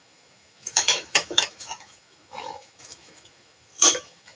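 Light clicks and taps of a metal fork and spoon against ceramic bowls and taco shells as toppings are spooned onto tacos: a quick run of small clicks about a second in and one sharp click near the end.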